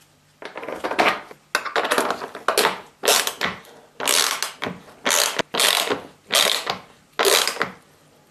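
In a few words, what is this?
ratchet wrench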